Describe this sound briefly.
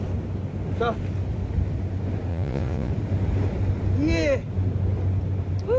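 Steady wind and surf on a rocky sea shoreline, with a low continuous rumble underneath.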